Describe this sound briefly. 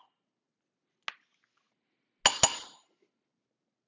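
Metal spoon clinking against ceramic dishware while spooning out dulce de leche.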